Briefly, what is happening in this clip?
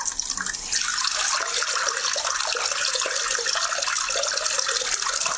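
Close crackling and rubbing of hands on skin.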